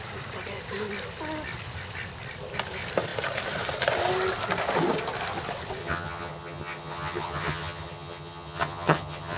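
A few short animal calls over a steady background hiss, with two sharp knocks about eight and a half seconds in.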